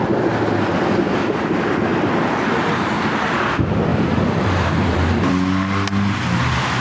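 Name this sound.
thunderstorm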